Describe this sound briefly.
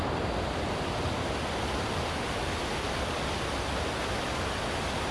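Shallow river water rushing steadily over a concrete spillway apron close to the microphone.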